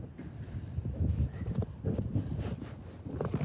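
Footsteps on concrete pavement with irregular low knocks, a sharp click just at the start and a few more knocks near the end.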